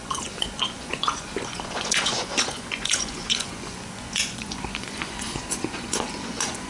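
Mouth sounds of a person chewing a mouthful of Big Mac: quiet, with scattered wet clicks and smacks, the sharpest about two, four and six seconds in.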